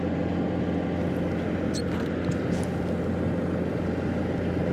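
Petrol poured from a plastic bottle into a motorcycle's fuel tank, over the steady hum of an idling engine.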